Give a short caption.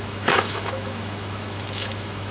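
Metal parts of an A/C compressor clutch holding tool clicking and knocking as the plate is handled and turned in the hands: scattered light clicks.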